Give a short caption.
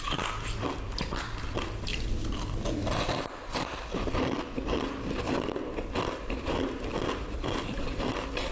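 Crushed white ice being bitten and chewed close to the microphone: a dense, continuous run of sharp, loud crunches.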